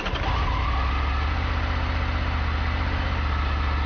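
An off-road vehicle's engine starts up and settles into a steady idle.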